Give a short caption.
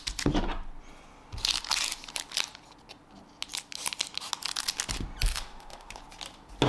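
Paper trading cards being slid off a stack and flipped through by hand: a run of irregular brisk swishes and light card snaps, with a few louder rustles.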